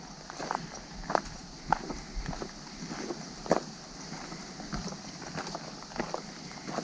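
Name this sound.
footsteps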